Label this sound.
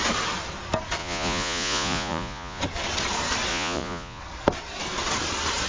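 concrete chute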